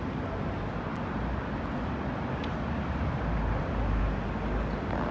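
City street ambience: a steady hum of road traffic, with a low rumble growing stronger past the middle.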